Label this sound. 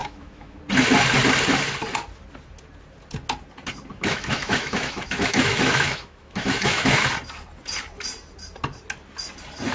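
sewing machine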